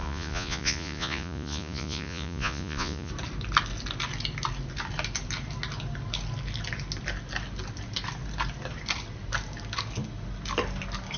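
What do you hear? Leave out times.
Puppy chewing and crunching frozen chicken bones: faint, irregular clicks and cracks from teeth on bone and ice.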